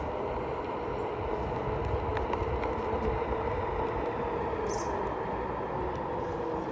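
Onewheel GT's electric hub motor whining steadily as it rolls along a paved path, the whine wavering slightly in pitch with speed, over a low rumble from the tyre on the pavement.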